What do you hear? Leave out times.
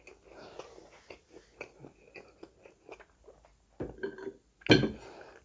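Close-miked chewing and crunching of a fried chicken nugget.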